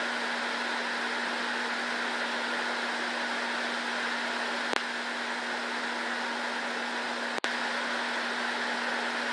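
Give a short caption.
Steady whir of a running room fan, such as an air conditioner or air purifier, with a constant low hum underneath.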